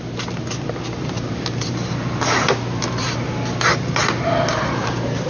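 Orange cardstock being handled and creased along a fold: light paper rustles and a few sharp paper snaps, the loudest about halfway through and two more shortly after, over a low steady hum.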